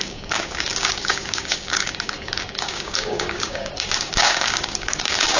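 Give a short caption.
Plastic wrapper of a Sunfeast Bounce orange creme biscuit packet crinkling in gloved hands, in irregular bursts of crackling, as the packet is handled and torn open.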